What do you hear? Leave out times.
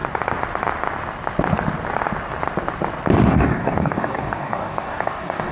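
Fireworks: a ground fountain crackles with a dense run of small pops and one stronger pop.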